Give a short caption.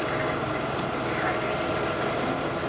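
Diesel engine of an amphibious excavator running steadily under load as its pontoon tracks drive it up out of the water onto the bank.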